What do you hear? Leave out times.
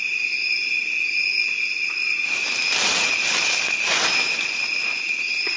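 Insects chirping and droning in a natural ambience: one steady high buzz.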